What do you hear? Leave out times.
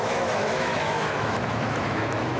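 A pack of V8 super saloon dirt-track race cars racing flat out around a dirt oval. Several engine notes overlap, rising and falling as the cars rev through the turns.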